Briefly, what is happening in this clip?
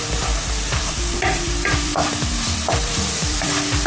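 A wooden spatula stirs and scrapes thick masala paste frying in oil in a nonstick pan, with a soft sizzle and irregular taps and scrapes against the pan. The paste is being fried down until its colour deepens.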